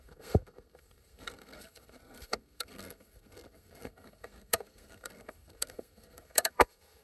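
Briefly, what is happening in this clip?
Screwdriver turning out screws from the cassette player's rusty steel mounting bracket: scraping and handling noise with scattered sharp metallic clicks and taps.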